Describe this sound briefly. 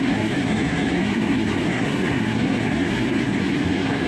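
Long freight train of open wagons loaded with coal rolling past at speed: a steady, loud rumble of steel wheels on the rails.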